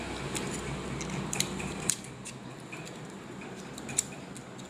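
Hands handling small items at a steel mixer-grinder jar: scattered light clicks and ticks over a steady hiss. A low hum stops about two seconds in.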